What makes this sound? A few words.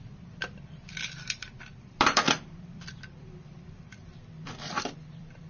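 faucet parts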